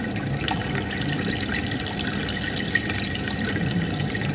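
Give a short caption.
Aquarium water trickling and bubbling steadily, with a constant fine crackle of small bubbles.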